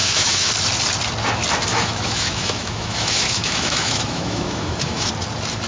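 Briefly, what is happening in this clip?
Dry, frost-killed corn stalks and leaves rustling and crackling as they are handled. The sound is faint.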